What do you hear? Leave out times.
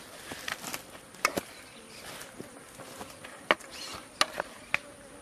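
Steady high-pitched insect drone, with about ten sharp clicks and knocks scattered through it.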